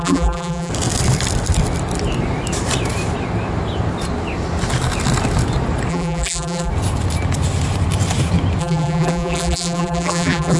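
Hands handling wooden parts and a leather strip on a workbench, rustling, with a few sharp clicks from a hand tool, including three quick clicks near the end, over a steady low rumble.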